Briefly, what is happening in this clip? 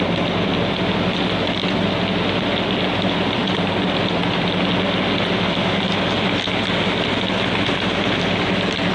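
HO-scale model train running past on its track: a steady whir of the locomotive and rolling wheels with a constant pattering of light clicks.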